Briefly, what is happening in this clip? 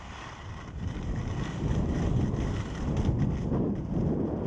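Loud, steady wind rushing over an action camera's microphone while skiing downhill, mixed with the hiss and scrape of skis on packed snow.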